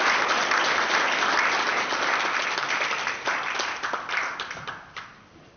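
Audience applauding. The clapping thins out and dies away about five seconds in.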